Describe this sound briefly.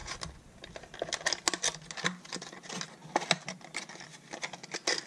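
Hands handling a fishing lure's plastic retail package: irregular small clicks, taps and crinkles of the plastic.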